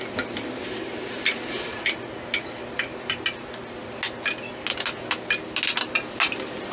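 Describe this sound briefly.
A metal spoon clinking and scraping against a metal saucepan as tomato sauce is spooned out and spread over a lasagna layer.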